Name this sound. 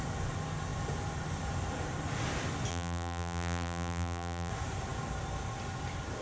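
machinery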